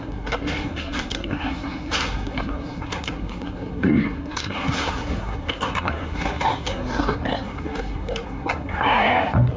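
People eating by hand: chewing and mouth smacks, with many small clicks of fingers and food against steel plates. A short low mouth sound comes about three and a half seconds in, and drinking from a glass follows in the second half.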